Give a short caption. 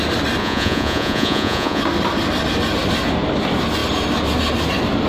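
Steady, loud din of heavy machinery nearby: a continuous rumble and hiss with no pauses.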